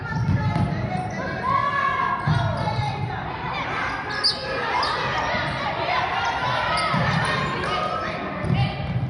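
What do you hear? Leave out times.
A basketball bouncing on a hardwood gym floor during live play, among players' and spectators' voices calling out that echo around the gym.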